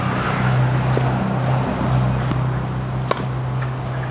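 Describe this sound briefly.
Tennis ball struck by a racket in a rally.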